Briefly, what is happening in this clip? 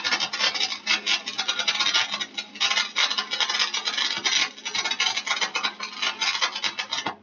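Stick-welding arc on steel pipe and plate: a few short crackles as the rod is scratched to strike the arc.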